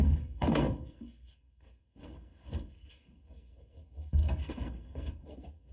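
Handling knocks and rubbing at a Volkswagen Kombi's metal floor pedal as the old rubber pad comes off and a cloth wipes the bare pedal. There are dull thuds about half a second and half a second in, quieter rubbing, then another cluster of knocks about four seconds in.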